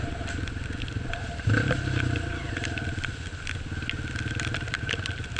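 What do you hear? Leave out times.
Off-road motorcycle engine running as it rides a rough dirt trail, its note rising and falling with the throttle, with frequent sharp knocks and clatter throughout.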